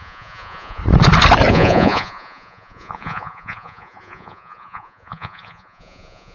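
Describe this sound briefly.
Water rushing through an enclosed waterslide tube.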